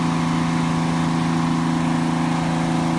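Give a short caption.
1974 Grove TMS300 truck crane's engine running steadily at idle, a constant hum.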